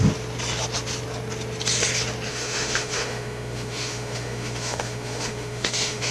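Soft rustling and sliding of a coloring book's paper sheet as it is handled and turned, with a low thump right at the start and a few faint clicks.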